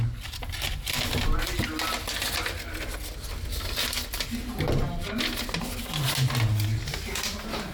"It’s five o’clock on Wednesday with bells and post-carding in the time of COVID19" Soundwalk
Chapter CXIX of Ascolto il tuo cuore, città. I listen to your heart, city
Wednesday, July 22th 2020. San Salvario district Turin, walking to Corso Vittorio Emanuele II and back, four months and twelve days after the first soundwalk during the night of closure by the law of all the public places due to the epidemic of COVID19.
Start at 4:52 p.m. end at 5 :19 p.m. duration of recording 29’13”
As binaural recording is suggested headphones listening.
The entire path is associated with a synchronized GPS track recorded in the (kmz, kml, gpx) files downloadable here:
Go to similar Chapters n. 35, 45, 90, 118
Piemonte, Italia, 22 July 2020